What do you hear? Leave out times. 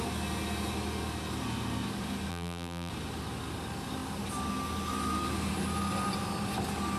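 Heavy diesel engines of a tracked excavator and a dump truck running.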